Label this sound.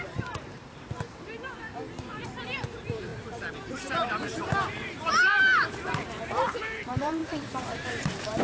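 shouting people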